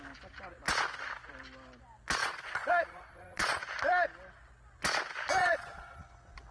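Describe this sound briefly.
Rifle shots from an HK MR556 semi-automatic 5.56 mm rifle, several dozen of them fired at an irregular pace, singly and in quick runs.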